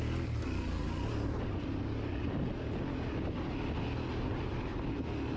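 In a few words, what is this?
motorcycle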